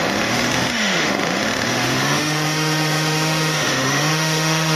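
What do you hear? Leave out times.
Shingu S-2500 26cc two-stroke brush-cutter engine running, its throttle worked by hand at the carburetor.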